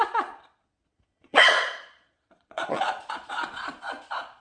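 Corgi puppy barking: one loud sharp bark about one and a half seconds in, then a run of quick, rapid yaps. Pitched squeals trail off at the start.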